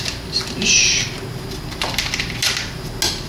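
Irregular knife clicks and taps on the counter while smoked sausages are cut open on their plastic packet, with a brief rustle about half a second in.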